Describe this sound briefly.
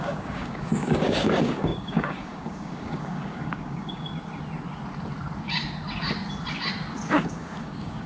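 Birds calling here and there, over a faint steady background.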